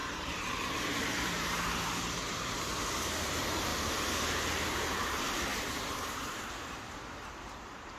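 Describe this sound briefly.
Cars passing on a wet road, their tyres hissing on the wet surface.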